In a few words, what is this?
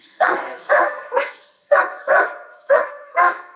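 dog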